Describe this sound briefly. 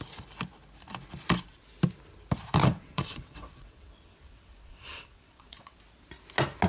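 Makeup compacts and palettes being set down and shuffled into plastic drawer baskets: an irregular clatter of clicks and knocks, with several louder clusters of knocking.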